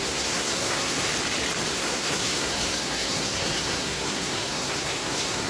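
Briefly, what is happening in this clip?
Steady rain on a gas station's canopy roof, with runoff pouring from the canopy downspouts onto the pavement.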